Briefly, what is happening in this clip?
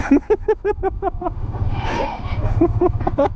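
Motorcycle engine running and wind noise on the mic while riding at steady speed.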